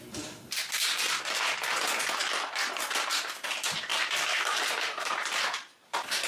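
Plastic packaging crinkling and crackling in quick, dense rustles as packs of moi moi cooking pouches are handled and opened, with a short break about five and a half seconds in.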